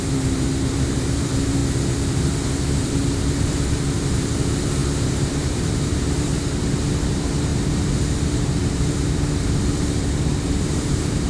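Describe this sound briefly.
Triumph Speed 400's single-cylinder engine at full throttle through the gears on a top-speed run.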